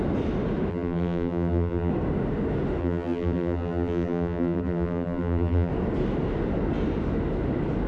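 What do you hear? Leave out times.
New York City subway train moving slowly along the far track of an underground station: a steady rumble of wheels and running gear.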